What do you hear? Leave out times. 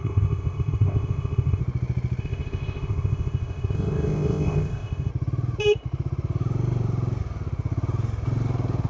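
Single-cylinder engine of a Bajaj Dominar 400 motorcycle running at low, steady revs as it is ridden slowly.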